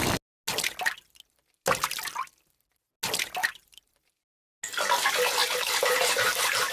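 Water: three short splashing surges a little over a second apart, each starting suddenly and dying away, with dead silence between them, then a steady rush of water from about four and a half seconds in.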